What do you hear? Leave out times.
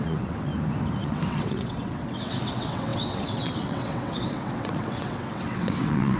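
Ducks quacking on the pond.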